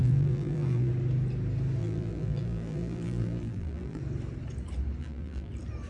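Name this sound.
cat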